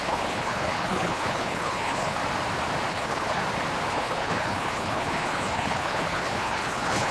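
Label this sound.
stream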